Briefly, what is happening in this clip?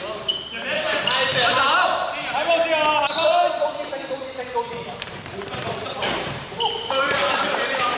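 Basketball dribbled on a hardwood court in a large indoor sports hall, with players' voices calling and shouting on and off throughout.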